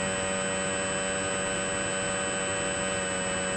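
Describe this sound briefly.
RC model plane's electric motor and propeller, heard from a camera on board: the motor starts abruptly.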